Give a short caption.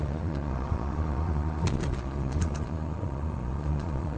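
Semi-truck engine and road noise heard inside the cab while driving: a steady low drone.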